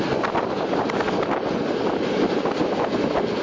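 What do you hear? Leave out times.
Steam-hauled passenger train running, heard from an open coach window: a steady rumble of the coaches' wheels on the rails, mixed with wind buffeting the microphone.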